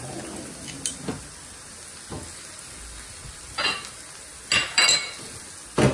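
Grated onion frying in oil in a wok, a steady sizzle, stirred with a wooden spoon; a few sharp knocks about four and a half seconds in.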